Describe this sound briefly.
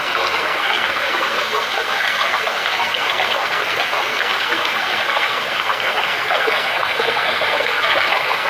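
Shallow stream running steadily over a pebble bed.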